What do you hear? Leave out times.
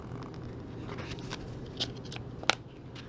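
Paper instruction sheets rustling as they are handled and turned over, with scattered short, sharp crackles of the paper.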